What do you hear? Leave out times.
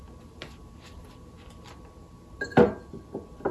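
A candle being lit in a glass votive holder.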